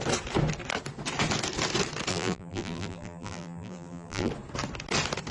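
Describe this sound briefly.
Clear plastic storage bag crinkling and rustling as plush slippers are handled on it, in bursts.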